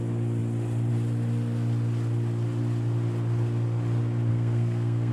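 Outboard motor of a small aluminium boat (a tinny) running steadily under way at cruising speed.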